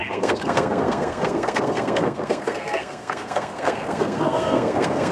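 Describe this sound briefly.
Water splashing and churning under many dragon boat paddles as a crew strokes together, in an uneven run of splashes, with wind on the microphone and a few brief shouted voices.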